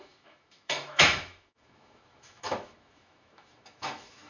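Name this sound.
drawer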